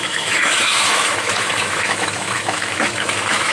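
Chicken pieces in a thick, bubbling curry gravy being stirred with a flat spatula in a metal pan, the sauce sizzling as it is turned, with small scrapes and knocks of the spatula against the pan. A louder sizzling swell about a second in.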